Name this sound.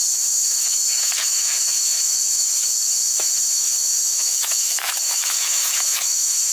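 insects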